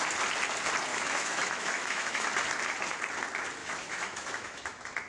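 Audience clapping hands in applause, dying away shortly before the end.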